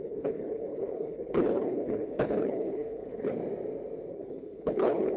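Padel rally: the ball is struck with solid padel rackets and bounces on the court, giving sharp pops roughly once a second, two in quick succession near the end, over steady background noise in the hall.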